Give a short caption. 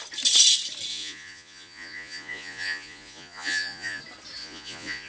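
Cattle shed with livestock.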